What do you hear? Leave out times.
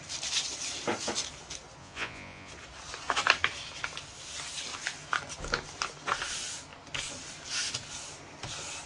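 A sheet of paper being folded and creased by hand on a wooden bench: intermittent soft rustles, crinkles and light taps of paper and fingers against the wood.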